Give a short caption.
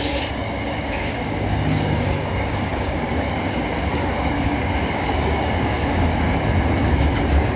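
Freight train wagons rolling past at speed: a steady noise of steel wheels on rail throughout.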